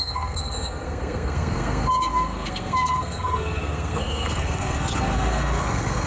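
Short vehicle horn beeps in traffic: a quick run of beeps at the start and another run about two to three seconds in, over the steady low rumble of a motorcycle riding on the road.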